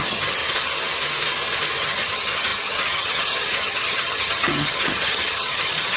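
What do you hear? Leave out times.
Meat and seasonings sizzling in a hot pot.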